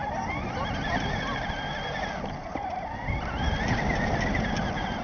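RC car's motor whining and its tyres rumbling over pavement, heard from on board the car; the whine rises as it speeds up, eases off about halfway, then climbs again before dropping near the end.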